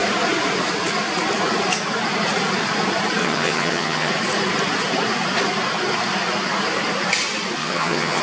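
Steady outdoor background hiss with a few faint ticks, and one short sharp click near the end.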